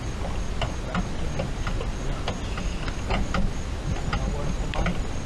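Sharp metal clicks and clinks at irregular intervals, about two a second, from hand tools working on bolts and parts in a car's engine bay.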